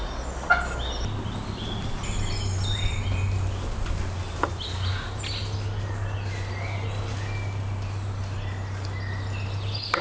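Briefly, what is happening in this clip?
Chef's knife slicing sheep's fat tail on a wooden cutting board, with a few sharp knocks of the blade on the board, while birds chirp in the background.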